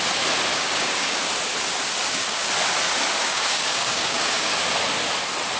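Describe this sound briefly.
Steady rush of sea waves breaking and washing up on the shore, swelling and easing, with two very brief dropouts in the recording.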